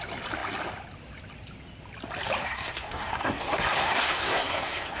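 Water sloshing and splashing as a man wading waist-deep hauls a wet cast net up out of the river, with water streaming and dripping from the mesh. It grows louder about two seconds in.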